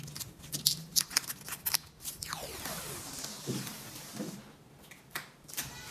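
Protective plastic film being peeled off a PVC window frame: a run of crackling, ripping sounds with short pauses between.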